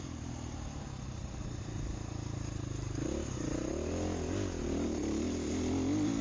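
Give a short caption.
Husqvarna FE450's single-cylinder four-stroke enduro engine being ridden, its pitch rising and falling as the throttle is opened and closed again and again.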